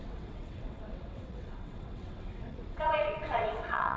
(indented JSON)
{
  "title": "竹南火車站, Zhunan Township - in the station platform",
  "date": "2017-03-09 15:20:00",
  "description": "in the station platform, Station information broadcast, The train passes by",
  "latitude": "24.69",
  "longitude": "120.88",
  "altitude": "8",
  "timezone": "Asia/Taipei"
}